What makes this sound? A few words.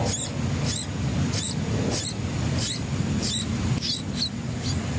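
nestling birds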